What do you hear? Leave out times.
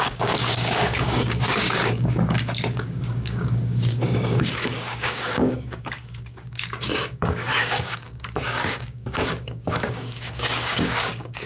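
Close-miked chewing of braised kimchi and rice, wet and slightly crunchy.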